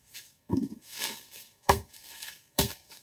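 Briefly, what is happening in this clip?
A blade chopping cassava stems into short planting cuttings on a wooden board.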